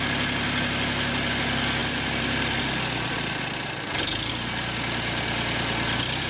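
A vehicle engine running steadily at idle. Its tone shifts and weakens about three seconds in, then settles back to the same steady idle.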